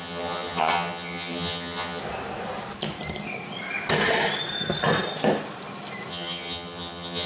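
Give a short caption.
Wooden pestle striking garlic cloves in a clay mortar to loosen their skins for peeling, a few sharp knocks spaced irregularly. Between the knocks, papery garlic skins crackle as cloves are peeled by hand.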